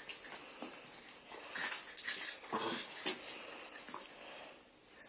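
An adult dog and puppies play-fighting: scuffling and snuffling with short whimpers and yips, and one louder yelp about two and a half seconds in. A steady high-pitched whine runs underneath.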